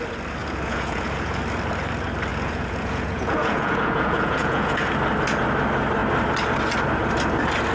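Fishing boat's engine idling steadily, getting louder about three and a half seconds in. Over it come sharp clicks and knocks from fishing rods and gear being handled aboard.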